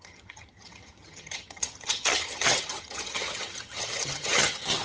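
Crinkly packaging rustling and crackling as hands rummage through a cardboard box of items, in a run of bursts that starts about one and a half seconds in and is loudest a little past two seconds.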